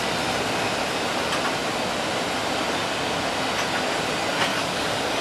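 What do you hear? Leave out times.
JR Freight EF210 electric locomotive hauling a container freight train.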